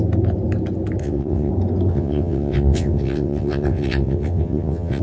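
A person chewing a cream-filled bread pastry close to the microphone, with many small irregular mouth clicks over a steady low hum.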